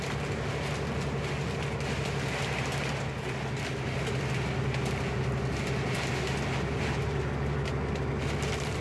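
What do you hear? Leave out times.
Heavy rain beating on a car's roof and windshield, heard from inside the moving car over a steady low drone of engine and road noise.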